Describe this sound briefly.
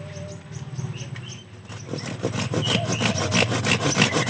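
Small hand pruning saw cutting through a woody branch at the trunk of a sancang bonsai.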